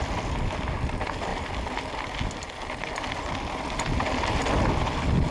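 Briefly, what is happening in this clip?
Mountain bike descending fast on a dirt singletrack: wind buffeting the microphone over the rumble of knobby tyres on dirt, with occasional knocks as the bike goes over bumps.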